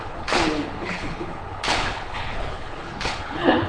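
Camera shutter firing three times, each a sharp click about a second and a half apart.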